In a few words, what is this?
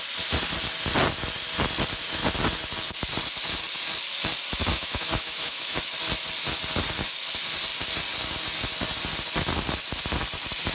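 angle grinder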